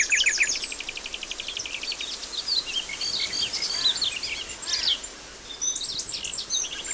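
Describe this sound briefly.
Bird chorus: many small songbirds chirping, whistling and trilling in overlapping phrases.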